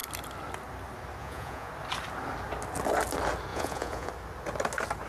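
Footsteps on dry leaves and sawdust, with scattered light knocks and rustles.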